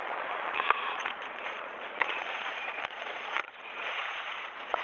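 Sea water washing and swirling over shore rocks as a steady wash, with a few light clicks scattered through it.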